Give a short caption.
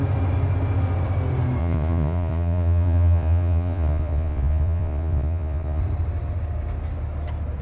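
Grapple yarder's diesel engine running, heard from inside the operator's cab.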